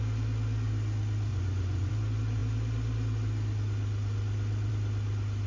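2004 Acura NSX's V6 engine running steadily with an even hum, breathing through a newly fitted GruppeM carbon-fibre intake.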